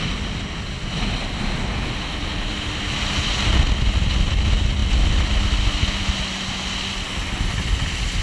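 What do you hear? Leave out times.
Jet ski running at speed across open water.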